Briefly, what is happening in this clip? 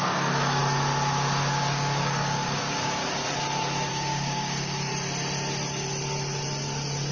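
Heavy diesel truck engine running steadily.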